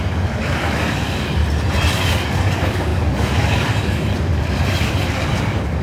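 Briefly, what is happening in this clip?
Intermodal freight train's container flat wagons rolling past, the wheels clattering over the track in a continuous run of knocks and clicks over a steady rumble.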